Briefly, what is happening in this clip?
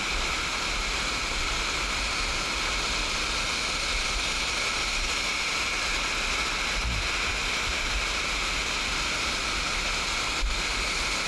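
Surf washing in over the sand as a steady noise.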